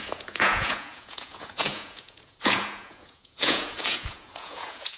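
Hands squeezing and pressing a large mass of glossy slime: four loud wet squelches, about one a second, with softer sticky crackling between them.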